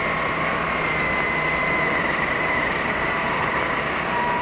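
Machinery running steadily: a hissing hum with a whine on two pitches, the lower one dipping slightly near the end.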